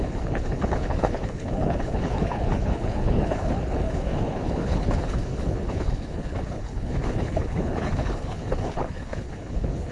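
Mountain bike riding fast down a leaf-covered dirt trail: the tyres rumble over dirt, leaves and roots, and the bike gives frequent sharp rattles and knocks over bumps. Wind buffets the helmet-mounted microphone.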